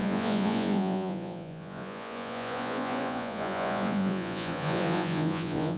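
Peugeot 106 XSI rally car's four-cylinder petrol engine revving hard on a stage, its pitch climbing and dropping several times as it is driven through the gears.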